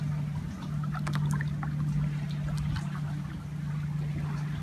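A steady low drone runs throughout. Over it, shallow water trickles and laps around a kayak hull and wading legs, with scattered small clicks and rustles as gear on the kayak is handled, busiest from about one to three seconds in.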